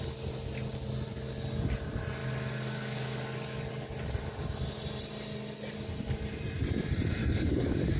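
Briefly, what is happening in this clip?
Paddlewheel aerators on a lined shrimp pond running with a steady mechanical hum, churning the water. An uneven low rumble, typical of wind on the microphone, lies under it.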